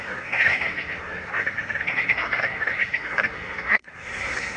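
A chorus of frogs calling, a dense run of fast pulsing croaks, cutting off suddenly about four seconds in.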